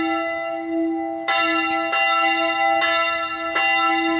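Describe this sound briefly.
A single church bell.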